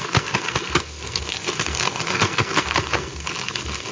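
Chicken pieces frying in hot oil, a steady run of sharp pops and crackles several times a second. Under it, a sealed plastic bag of chicken and flour is being shaken to coat the pieces.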